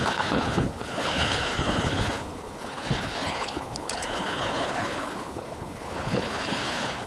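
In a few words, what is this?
waves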